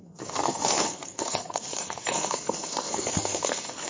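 Plastic bag and clear plastic toy packaging crinkling and rustling as a boxed toy truck is handled and set down into the bag, starting about half a second in, with many small crackles.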